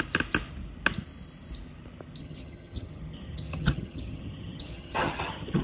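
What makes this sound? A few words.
pressure cooker beeper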